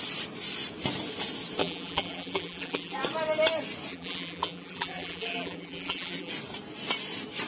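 Metal ladle scraping and knocking against a large black wok as noodles are stir-fried and tossed over high heat, with a steady sizzle underneath. A sharp click comes every second or so, and a short pitched sound is heard about halfway through.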